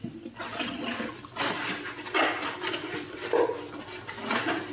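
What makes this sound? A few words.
water tap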